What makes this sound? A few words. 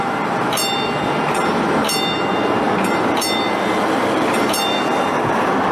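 crossing bell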